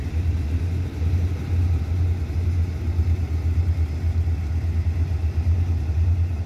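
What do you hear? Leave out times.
Diesel-electric locomotive engine idling with a steady, deep rumble.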